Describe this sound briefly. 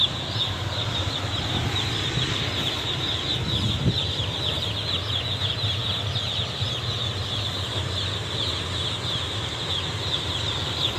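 A house full of thousands of newly arrived broiler chicks peeping without pause, a dense, high-pitched chorus of overlapping chirps, over a steady low hum.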